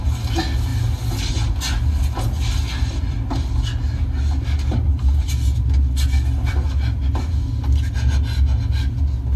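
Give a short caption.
Soundtrack of a dark thriller scene played back on monitor speakers: a steady low rumble under scattered rustling, scraping and breathing sounds.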